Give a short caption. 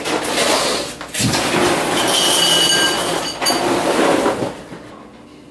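Kitchen handling sounds: cupboard doors and drawers opening and closing and dishes being set down, heard as a series of separate knocks and clacks.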